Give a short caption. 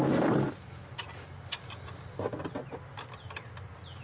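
Steel wrench clinking against the transmission drain plug of a Subaru Sambar as it is set on the plug and turned to loosen it: several sharp metal clicks.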